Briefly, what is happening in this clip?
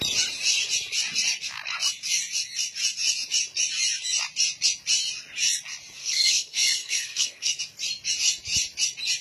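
A flock of small parrots, chiefly sun conures with lovebirds and budgerigars, calling and squawking in short, sharp, high-pitched screeches.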